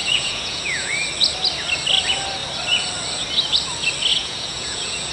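Morning birdsong: several birds give short chirps and whistles, one a swooping call about half a second in, over a steady high insect trill.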